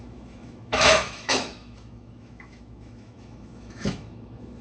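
Kitchen handling noise: two short rubbing, sliding sounds close together about a second in, and a fainter knock near the end.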